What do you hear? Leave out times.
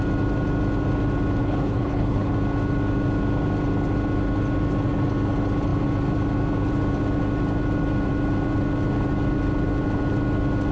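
Cockpit noise of a Schweizer 300 (Hughes 269) piston helicopter in steady flight in the traffic pattern, picked up on the pilot's audio: the engine and rotors make an even drone with a few constant whining tones over it.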